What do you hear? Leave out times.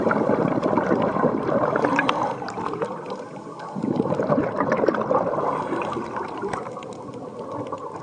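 Scuba diver's exhaled bubbles from a regulator underwater.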